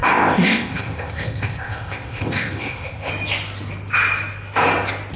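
Dog vocalising in play: several short, separate whines and yelps.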